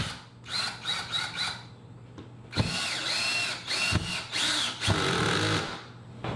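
Cordless drill driving a mounting screw through a wall rack bracket: a few short trigger bursts, a pause, then a longer run of about three seconds, the motor whine rising and falling in pitch, stopping about six seconds in.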